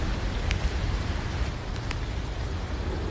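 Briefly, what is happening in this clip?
Steady rainfall, an even hiss with a few sharp ticks of single drops scattered through it.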